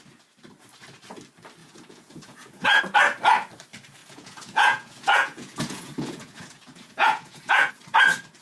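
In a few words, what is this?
dog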